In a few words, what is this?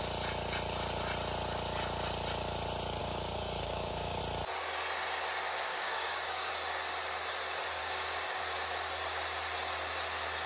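pressure washer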